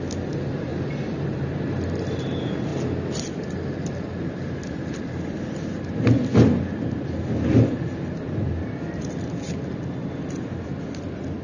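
Scissors cutting a magnet into a small piece: scattered small snips and clicks, with a few soft knocks near the middle.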